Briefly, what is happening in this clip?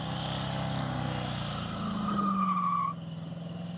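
Cammed 355 small-block V8 in a 1983 Chevrolet C10 revving hard during a burnout, the rear tire spinning and squealing.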